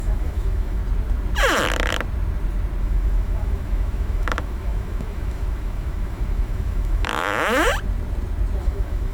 Sound effects > Other
Plastic Squeak Rubbing
This was made using the zoom H6 recorder. I have a leather office chair at work, as well as a large plastic speaker that sits by my desk. When I accidentally turned my chair and the edge rubbed against the plastic, it created a pleasant squeaking, rubbing sound. This is that sound.